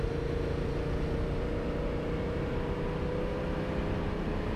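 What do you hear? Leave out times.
Yamaha MT-07's parallel-twin engine running while cruising at around 40 mph, mixed with a steady rush of wind noise.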